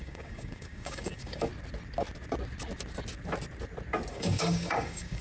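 Small tubing cutter being turned around a steel fuel line to cut it: a run of faint clicks and scrapes, with a louder burst of several clicks about three and a half to four and a half seconds in.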